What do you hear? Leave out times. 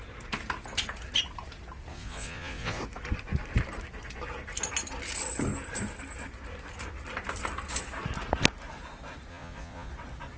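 Dogs panting.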